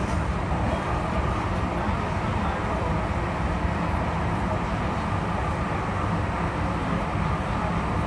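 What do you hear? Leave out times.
Steady running noise heard inside the carriage of an MTR M-Train electric multiple unit travelling through an underground tunnel. It is a dense, even rumble of wheels on rail and traction equipment, holding a constant level with no marked speeding up or braking.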